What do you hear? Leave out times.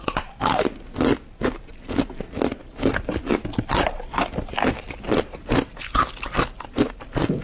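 Close-miked crunching and chewing of frozen matcha ice, bitten off a spoon mouthful by mouthful.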